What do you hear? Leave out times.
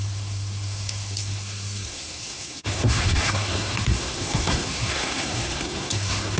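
Sour cream pancake batter frying in hot oil in a nonstick pan, sizzling, with sharp clicks of a metal spoon scooping batter against the pan and bowl.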